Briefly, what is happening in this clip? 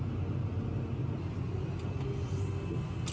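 Steady low rumble of farm machinery at work, the tractor's engine and the forage harvester chopping corn silage, heard from inside the tractor cab. A faint steady hum rides over the rumble.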